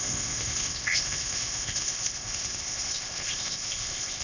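Chapli kebab patties frying in hot oil in a nonstick pan: a steady high sizzle with small scattered crackles.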